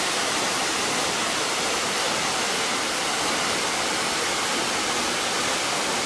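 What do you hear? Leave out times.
Waterfall pouring down a narrow rock cleft: a steady, even rush of falling water.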